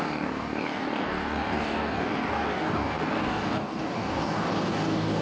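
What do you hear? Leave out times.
De Havilland Canada Dash 8 Q400's two Pratt & Whitney PW150A turboprops running at taxi power.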